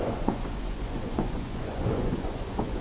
The sounds of my neighborhood the night prior to Independence Day with a lot of people shooting off fireworks.